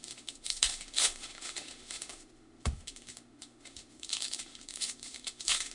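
Foil baseball-card pack wrappers crinkling and tearing as they are opened by hand, in irregular crackly bursts. A single dull thump about two and a half seconds in.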